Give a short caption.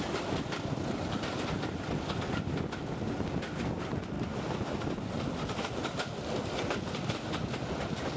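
Class 37/9 diesel locomotive 37906 with its Ruston engine running at the head of a train, heard from an open carriage window.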